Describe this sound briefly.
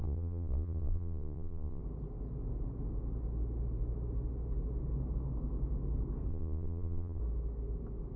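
A car's engine and tyre noise heard from inside the cabin while driving: a steady low rumble that swells and eases slightly with the road.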